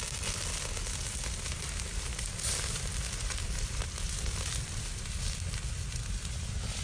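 Wood campfire burning under a spit-roasting chicken, crackling and sizzling, with a louder pop about two and a half seconds in.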